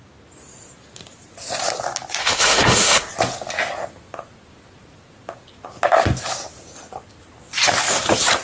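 Paper pages of a book being turned and handled, rustling in three bursts: a longer one about two seconds in, a short one around six seconds, and another near the end.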